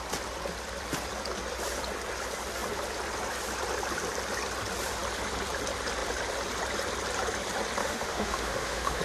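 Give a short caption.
Small river rushing and splashing as it pours out through a row of concrete culvert pipes, a steady rush of water.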